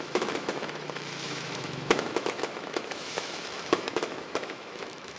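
Fireworks going off: a rapid run of sharp bangs and crackles over a continuous hiss, thinning out toward the end.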